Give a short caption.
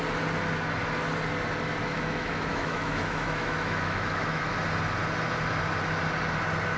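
New Holland TM150 tractor's diesel engine running steadily as the tractor drives, heard from inside the cab.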